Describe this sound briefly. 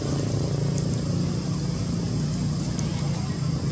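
Steady outdoor background rumble and hiss, of the kind road traffic makes.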